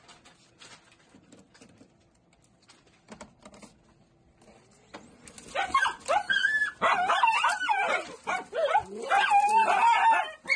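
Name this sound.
dog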